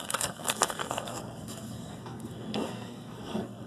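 A trading-card pack wrapper crinkling as it is torn open and handled, busiest in the first second, then fainter rustling.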